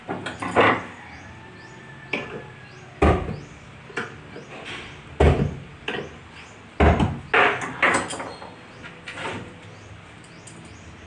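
Irregular sharp knocks and clunks on wood, about half a dozen a second or more apart with lighter clatter between, the loudest pair near the end, as the plywood cabinet, its door and hinge parts are handled during concealed-hinge fitting.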